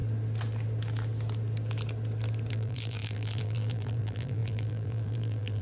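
A foil Pokémon booster pack wrapper crinkling and tearing as it is torn open by hand, with a denser burst of crackle about three seconds in and small clicks of cards being handled. A steady low hum runs underneath.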